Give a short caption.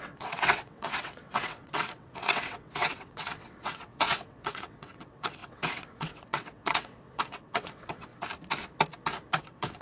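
Dry Rice Krispies cereal mixture being pressed and crushed into a plastic mold with a round plastic pressing tool.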